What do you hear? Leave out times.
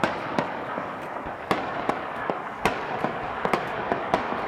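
Aerial firework shells bursting one after another: sharp bangs and cracks in quick succession over a continuous crackling rush.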